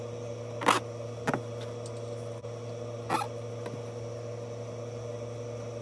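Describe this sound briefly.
Hand embroidery stitching: a needle pierces taut fabric in a hoop and thread is drawn through, heard as about six brief ticks and rasps.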